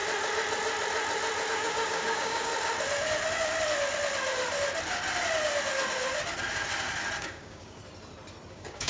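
Farmall M tractor's electric starter cranking the four-cylinder engine steadily for almost eight seconds, then stopping abruptly. A short second burst of cranking comes near the end.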